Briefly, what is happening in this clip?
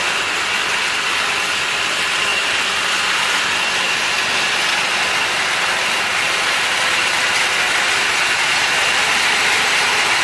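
Palm nut cracking and sieving machinery running steadily: a motor-driven nut cracker and a rotating mesh sieve drum make a loud, constant mechanical din.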